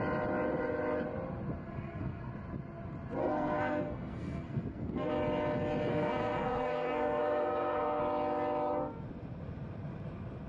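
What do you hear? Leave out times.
Union Pacific diesel freight locomotive's air horn sounding three blasts: a long one, a short one.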